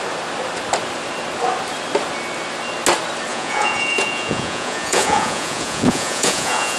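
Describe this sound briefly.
Shawn Hatcher custom cleaver chopping into the edge of a wooden board.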